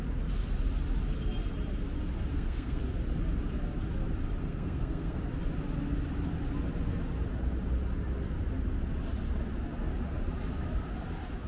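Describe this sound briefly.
City street traffic.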